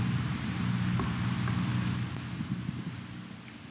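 Background noise of a large tented hall picked up through the lectern microphone: a steady hiss with a low hum, a few faint clicks, the hum fading out after about three seconds.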